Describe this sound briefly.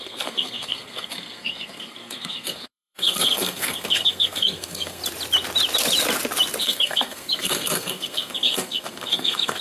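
A brood of young chicks peeping, many short high cheeps overlapping in quick succession, with scattered small clicks.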